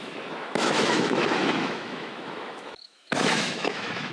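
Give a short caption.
7-inch canister firework shells, double breaks, going off in quick succession.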